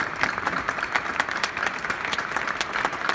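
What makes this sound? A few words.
applause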